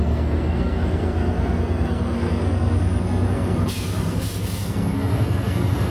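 Amtrak Pacific Surfliner diesel locomotive and its passenger cars rolling along the platform, the engine giving a steady low rumble under a thin high whine that slowly rises in pitch. A short burst of hiss comes about three and a half seconds in.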